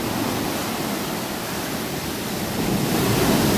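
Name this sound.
ocean waves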